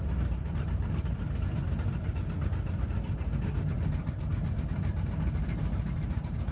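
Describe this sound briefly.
Car engines idling with a steady low rumble.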